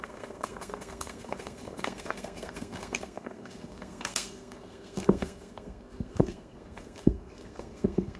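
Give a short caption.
A spoon stirring flour into dough in a plastic mixing bowl.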